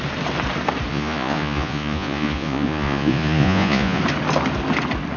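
Truck camper driving on a dirt road: steady road and engine rumble with scattered rattles and knocks, a little louder about three and a half seconds in.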